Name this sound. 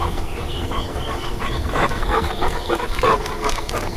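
dog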